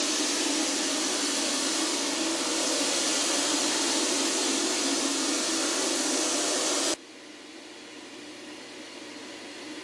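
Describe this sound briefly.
Steady loud rushing roar of machinery beside the Boeing 747 Shuttle Carrier Aircraft.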